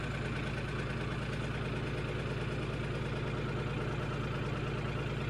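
Tractor engine running steadily while its hydraulics lower the sickle mower's folded cutter bar.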